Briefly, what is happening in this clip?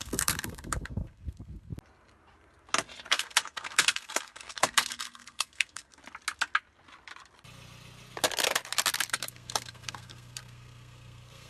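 Car tyre rolling over and crushing a run of objects, including plastic forks, an egg, a plastic bottle and soft red fruit: several bursts of sharp cracking, snapping and crunching. The car's engine runs with a low steady hum under some of the bursts.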